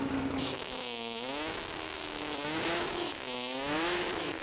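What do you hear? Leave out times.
Toyota Starlet drag cars making hard passes down the strip, one after another. Their engines rev up in repeated rising sweeps, dropping back at each gear shift and climbing again.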